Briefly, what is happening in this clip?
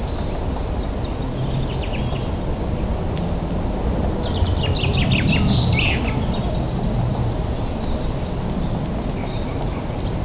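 Nature ambience.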